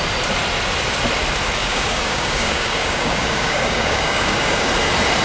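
Amtrak Keystone Service passenger cars rolling past as the train pulls out, a steady rush of wheel and rail noise that slowly grows louder. A faint high whine comes in during the second half.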